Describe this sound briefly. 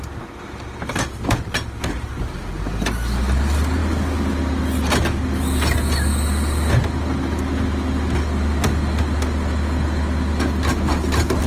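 Diesel engine of a Crane Carrier garbage truck with a Leach rear-loader body.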